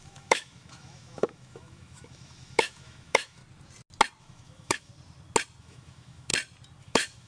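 A knife chopping the claw tips off raw chicken feet on a wooden chopping block: about nine sharp chops, roughly one every three-quarters of a second.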